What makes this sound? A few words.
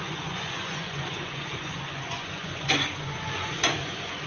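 frying pan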